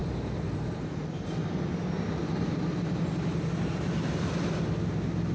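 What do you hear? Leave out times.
Mercedes-Benz Actros 1844 truck's V6 diesel engine running under way, heard from inside the cab: a steady low drone.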